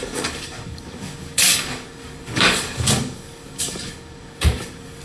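A handful of separate knocks and clicks, about six in all, from objects being handled close to the phone's microphone, over a faint steady hum.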